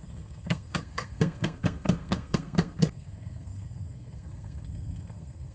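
Wire whisk clinking against a stainless steel bowl of batter: a run of sharp metallic clicks, about four a second, that stops a little past halfway, leaving a low steady background hum.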